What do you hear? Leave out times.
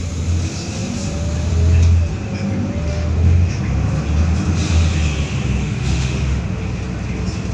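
Cabin sound aboard a Volvo B7RLE bus, its rear-mounted six-cylinder diesel running with a low drone as the bus drives.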